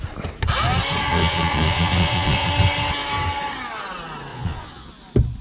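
Small cordless handheld vacuum cleaner switched on about half a second in: its motor whine rises to speed, runs steadily, then winds down in pitch as it is switched off. A single knock near the end.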